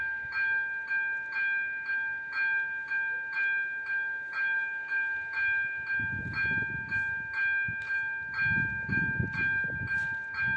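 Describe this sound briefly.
Railway level crossing warning bell ringing with steady repeated strikes, signalling a train approaching or passing.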